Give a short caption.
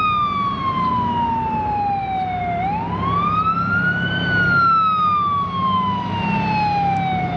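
Emergency vehicle siren on wail.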